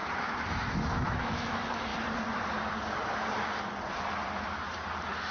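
A motor running steadily with a low hum, over a rushing haze, with a short louder low bump about half a second in.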